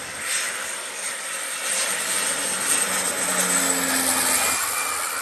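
Small twin-engine propeller plane passing low overhead on its landing approach; the engine and propeller noise swells to a peak about three to four seconds in, then eases off.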